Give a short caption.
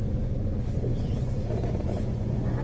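Crab boat's engine running steadily, a constant low rumble heard inside the wheelhouse.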